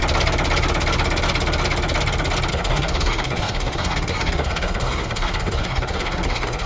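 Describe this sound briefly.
Fiat 480 tractor's three-cylinder diesel engine running steadily as the tractor drives along, slowly growing fainter.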